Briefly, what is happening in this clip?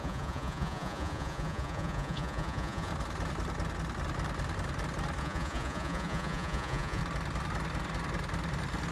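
Long-tail boat engine running steadily under way, a loud low drone, with its propeller churning the water.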